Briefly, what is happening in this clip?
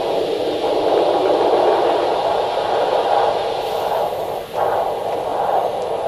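Handheld Doppler ultrasound probe over the radial artery of a patient with a continuous-flow ventricular assist device, giving a steady whooshing flow sound with slow swells and a few brief dropouts rather than a distinct heartbeat.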